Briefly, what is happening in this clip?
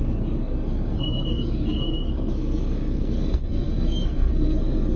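Steady road and engine rumble heard from inside a moving vehicle.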